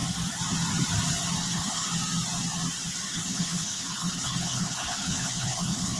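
A heavy diesel engine running steadily at low revs, a low hum with a faint hiss above it.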